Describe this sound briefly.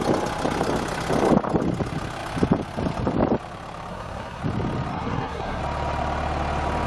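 The New Holland 6640 tractor's four-cylinder diesel engine running steadily, with several sharp knocks and thumps along the way.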